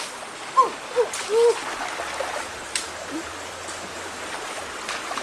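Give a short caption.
Shallow rocky stream running steadily over stones.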